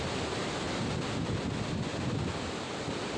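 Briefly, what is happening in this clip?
Steady rushing of a wide, shallow river waterfall and rapids, white water pouring over rock ledges.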